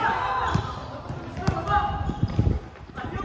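A basketball being dribbled on a hard court, several bounces thudding at an uneven pace, while players shout and call to each other.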